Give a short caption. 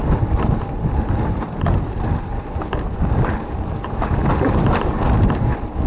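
Electric mountain bike ridden over rough dirt singletrack: wind buffeting the microphone, tyres rolling on dirt and the bike rattling and knocking over bumps, under a steady thin whine from its motor.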